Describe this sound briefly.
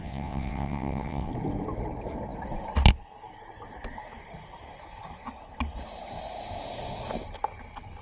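Scuba regulator breathing heard underwater.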